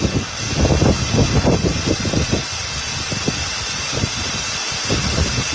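Electric countertop blender running steadily at full speed, puréeing a banana and milk drink.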